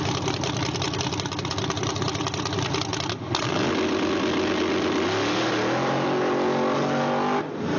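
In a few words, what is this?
car engine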